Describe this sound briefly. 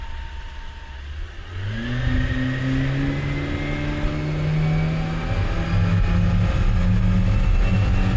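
Twin Suzuki outboard motors running at speed.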